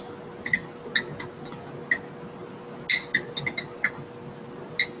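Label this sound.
clicking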